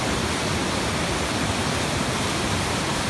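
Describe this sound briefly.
Waterfall rushing: white water of a forest stream cascading down boulders at the Triberg Waterfalls, a steady, unbroken rush of water.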